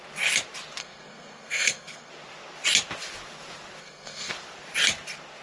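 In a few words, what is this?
scissors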